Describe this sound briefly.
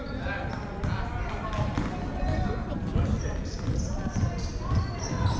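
Basketball game sounds: the ball bouncing on a hardwood court amid background voices of players and spectators, echoing in a gymnasium.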